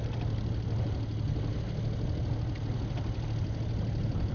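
Small outboard motor running steadily at trolling speed, a constant low hum.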